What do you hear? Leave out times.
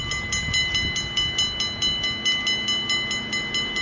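Railroad crossing warning bell ringing rapidly and without pause while the signals are activated with no train present: the crossing is malfunctioning.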